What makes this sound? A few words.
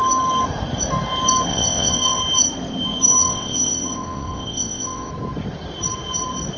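hi-rail truck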